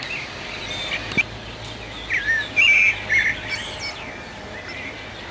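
Small birds chirping and calling, a string of short rising and falling chirps that is busiest and loudest about halfway through. A single sharp click about one and a half seconds in.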